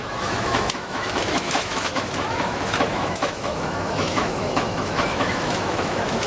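Steady street-stall background noise, a continuous rumble with scattered small clicks and knocks from utensils at the crepe griddle.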